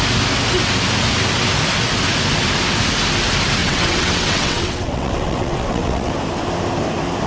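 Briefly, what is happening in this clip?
Small waterfall pouring into a rock pool, a steady loud rush of falling water.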